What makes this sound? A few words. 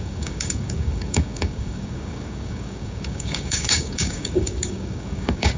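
wristwatch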